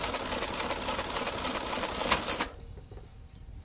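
Olivetti Multisumma 20 electro-mechanical adding machine running through a motor-driven cycle after a key press, its mechanism clattering rapidly, with a sharp click near the end before it stops suddenly about two and a half seconds in.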